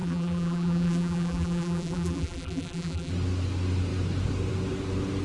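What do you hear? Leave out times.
Cars driving past one after another, lowered minivans among them, their engine notes rising and falling as they come up the road and pull away.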